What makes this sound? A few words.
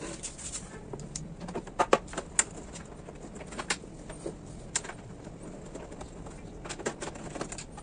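screws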